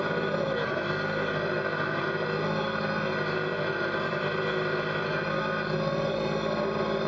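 Kubota BX sub-compact tractor's three-cylinder diesel engine running at a steady pitch while the front loader bucket pushes through dirt and brush at a crawl.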